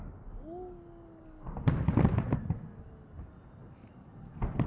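Aerial fireworks shells bursting: a cluster of booms and crackles about two seconds in, and another near the end. Just before the first cluster, a held tone rises and then slowly sinks.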